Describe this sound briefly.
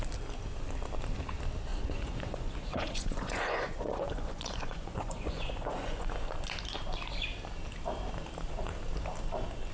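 Close-miked chewing and crunching of food by a person eating, a scatter of small wet clicks and crackles.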